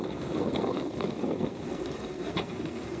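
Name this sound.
motorcycle engine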